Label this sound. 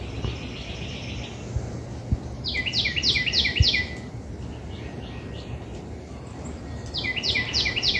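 songbird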